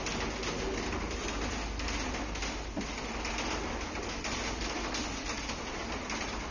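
Birds calling over a steady low background hum, with scattered light clicks.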